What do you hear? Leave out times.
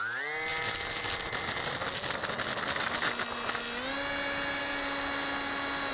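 Electric brushless motor and propeller of a model flying wing, heard from its onboard camera.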